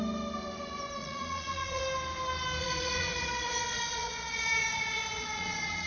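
Fire truck siren sounding one long wail that falls slowly in pitch.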